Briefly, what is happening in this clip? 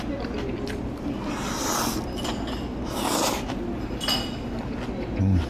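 Close-up eating sounds: chewing and two short slurps of food from a small metal bowl.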